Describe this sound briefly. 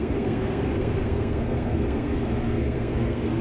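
Combine harvester running while shelling corn, heard from inside the cab: a steady engine and machine hum with a few fixed tones.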